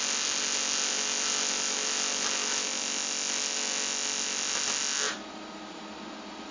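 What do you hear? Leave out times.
AC TIG welding arc on aluminium, with the frequency set at 100 Hz, buzzing steadily.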